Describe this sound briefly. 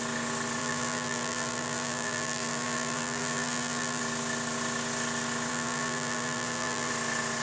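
Troy-Bilt 2700 PSI gas pressure washer running steadily at constant speed while driving a rotating surface cleaner over concrete, its engine hum under a continuous hiss of spraying water.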